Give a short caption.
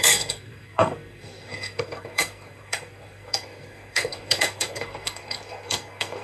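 Metal spoon stirring spices with a little water in a small jug, clinking against its sides in quick irregular ticks.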